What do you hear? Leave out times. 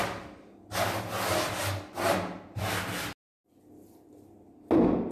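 A hand sweeping and rubbing flour across the bottom of wooden dough trays: a run of five dry scraping swishes that cuts off suddenly.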